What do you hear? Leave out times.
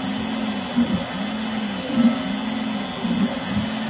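CNC router spindle running while its 1/16-inch upcut bit carves a pocket in plywood: a steady machine noise.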